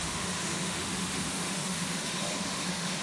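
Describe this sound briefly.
CNC gantry plasma cutting machine running, a steady hum with a broad hiss over it that holds level throughout.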